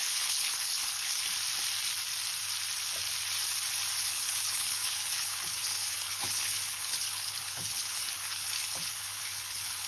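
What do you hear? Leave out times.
Food hitting hot oil in a pan and frying.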